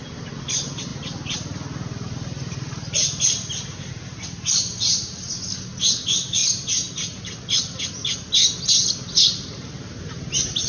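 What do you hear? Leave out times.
A run of short, high-pitched calls and squeaks, coming in quick clusters.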